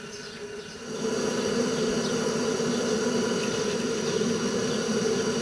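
Pressurized Coleman-fuel burner firing inside a small vertical fire-tube boiler, a steady buzzing hum that comes up louder about half a second in; the burner has just been lit and is heating the boiler.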